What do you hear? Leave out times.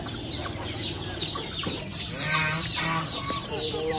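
A flock of young bantam chickens clucking and calling continuously while they feed on scattered grain, with many short high calls overlapping throughout.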